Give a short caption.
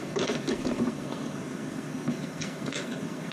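Small hand screwdriver working screws in a plastic RC transmitter case.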